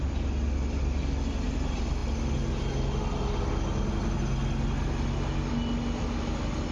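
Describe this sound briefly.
Steady rumble of road traffic, with double-decker buses and cars, mixed with an East Rail Line electric train running on the tracks.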